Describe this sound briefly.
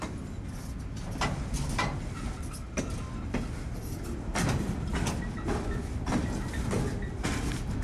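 Freight train of flatcars loaded with track maintenance machines rolling slowly past.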